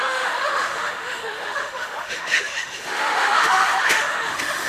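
Audience laughing, a dense crowd laugh that swells up again about halfway through and then eases off.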